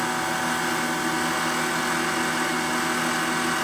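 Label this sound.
valve grinder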